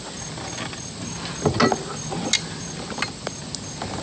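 A few sharp knocks and clicks of gear being handled aboard a kayak, the loudest about two seconds in. Behind them, a faint steady pulsing of crickets.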